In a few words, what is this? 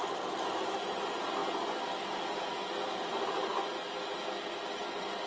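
milling machine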